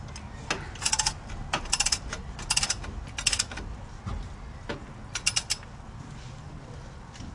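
Torque wrench ratcheting in several short bursts of rapid clicks, with pauses between them, while tightening wheel hub mounting bolts toward 150 ft-lb.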